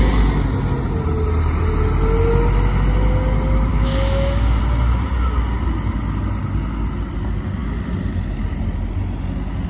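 Scania OmniCity city bus pulling away, its engine running with a whine from the ZF Ecomat automatic gearbox climbing in pitch for the first few seconds, then the sound slowly fading as the bus moves off. A short hiss of air about four seconds in.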